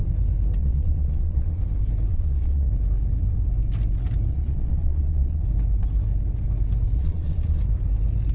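Steady low rumble of a moving passenger train, heard from inside the coach. A few faint rustles and clicks come from plastic bags being unpacked.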